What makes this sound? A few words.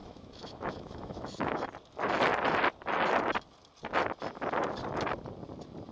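wind noise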